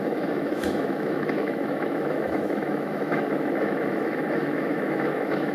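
Steady, loud roar of a burning natural gas pipeline rupture, mixed with road noise from a moving vehicle, with a few faint clicks.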